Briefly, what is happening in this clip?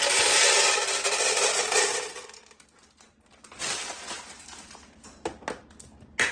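Dry pasta poured from its packet rattling into clear plastic canisters and a glass jar, in several bursts, with plastic packaging crinkling and short clicks and knocks of plastic lids and containers being handled on the countertop.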